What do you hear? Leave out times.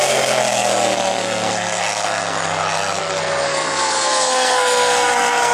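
Racing inboard powerboat engine at high revs as the boat runs at speed on the course.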